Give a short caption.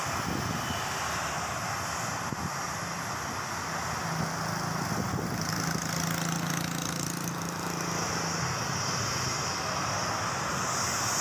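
Jet engines of a Lion Air Boeing 737 running steadily on the runway while it is still on the ground, before its takeoff roll.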